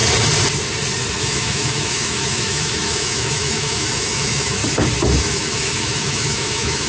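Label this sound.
water tap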